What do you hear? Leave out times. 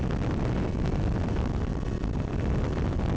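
Steady, loud wind rush buffeting the microphone, with the road noise of vehicles travelling at freeway speed.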